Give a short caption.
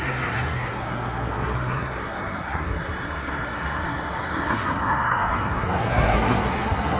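Road traffic.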